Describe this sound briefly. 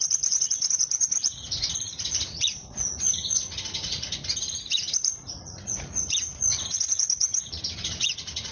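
Male crimson sunbird singing: a clear, loud, high-pitched run of sharp chirps and rapid trills.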